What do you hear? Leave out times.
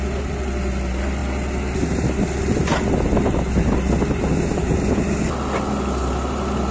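Diesel engines of a Doosan wheeled excavator and a Belarus tractor running, with the engine note shifting as the excavator works.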